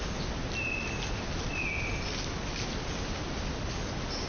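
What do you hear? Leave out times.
Steady high-pitched drone of rainforest insects, with a few short chirps.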